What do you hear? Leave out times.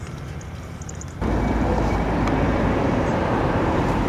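Outdoor background noise.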